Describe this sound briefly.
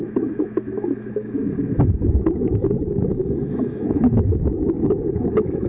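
Underwater sound of a scuba diver's exhaled bubbles rumbling and gurgling past the microphone in surges that ease off now and then, with scattered clicks and scrapes from hull-cleaning work on the propeller shaft.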